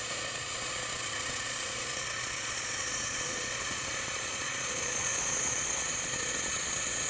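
Bench grinder wheel grinding a high-speed steel lathe tool bit: a steady, high hiss of steel on the abrasive wheel as top relief is ground onto the bit. Near the end the grinding cuts off suddenly as the bit comes off the wheel, leaving the grinder running more quietly.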